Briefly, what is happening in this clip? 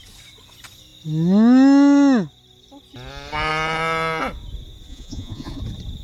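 Calf mooing back and forth with a man who moos at it in imitation: three long drawn-out moos.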